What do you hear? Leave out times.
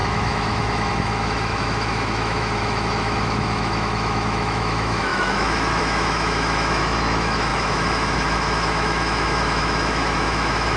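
Caterpillar 3126 inline-six turbo diesel of a Sterling L9000 truck running steadily while driving the IMT knuckle-boom crane's hydraulics through the PTO, with a steady whine over the engine.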